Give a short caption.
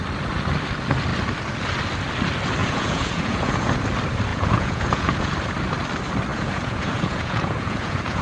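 Steady rush of wind in a snowstorm.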